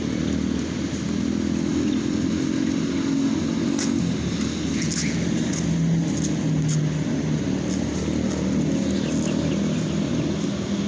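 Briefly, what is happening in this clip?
Steady hum of motor traffic, engines whose pitch drifts up and down.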